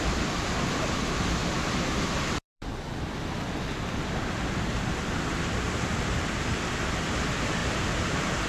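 Steady rushing of water running down a bowl water slide, cutting out for an instant about two and a half seconds in.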